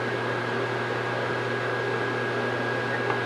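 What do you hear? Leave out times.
Steady mechanical whirr of a running machine, fan-like, with a low hum and a thin high whine that never change.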